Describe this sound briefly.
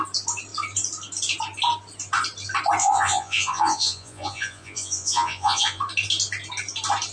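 A cat lapping water from a bowl: faint, quick, irregular wet clicks of the tongue, going on in runs with short pauses, over a low steady hum.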